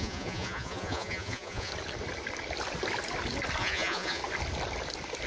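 Kayak paddle strokes: the blades dipping, splashing and dripping, with water lapping against the hull and a low wind rumble on the microphone.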